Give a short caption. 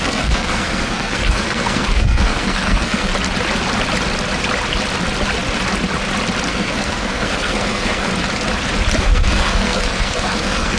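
Small garden-pond waterfall splashing steadily into the pond.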